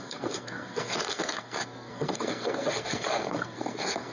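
Plastic wrapping and cardboard packing being handled by hand, crinkling and scraping in a run of short irregular crackles.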